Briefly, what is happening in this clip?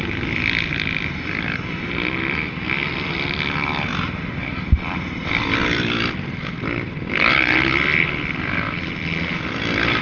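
Motocross dirt bike engines running and revving up and down, heard through a helmet-mounted camera's microphone, with brief noisy buffets.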